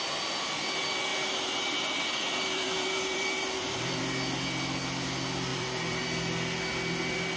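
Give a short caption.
iRobot Roomba s9 robot vacuum running on thick carpet.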